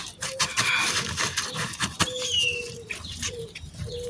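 Hands pressing and packing wet cement mortar against plastic sheeting and wire mesh in a wooden mold: faint scraping and crinkling with many small clicks. A single short bird chirp, falling in pitch, comes about two seconds in.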